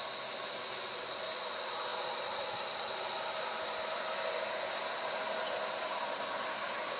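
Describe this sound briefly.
Steady late-summer chorus of insects such as crickets: a high continuous buzz over a lower, fast-pulsing trill, unbroken throughout.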